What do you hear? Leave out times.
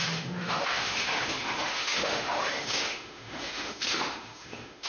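Wading through water in a flooded mine tunnel.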